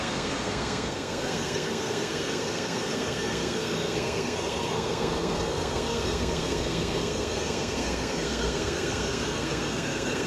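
Steady rushing noise of a glass furnace. About a second in it gives way to a continuous hiss and bubbling as red-hot glass gathers on blowpipes are held in a bucket of water. The high hiss drops away near the end.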